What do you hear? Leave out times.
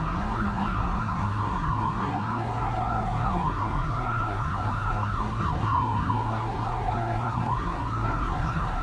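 Responding ambulance's sirens sounding two patterns at once.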